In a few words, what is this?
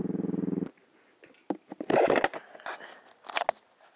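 motorcycle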